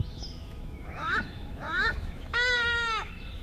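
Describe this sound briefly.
Indian peafowl (peacock) calling.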